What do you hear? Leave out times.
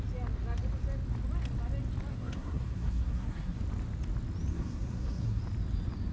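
Outdoor ambience on a walk: a steady low rumble, with people's voices in the background, frequent light clicks, and a few faint short high chirps.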